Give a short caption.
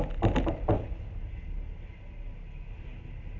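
Steady running rumble of a passenger train heard from inside the coach.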